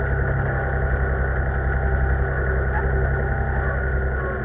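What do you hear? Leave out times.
Vintage tractor engine running steadily at low revs, heard from the driver's seat.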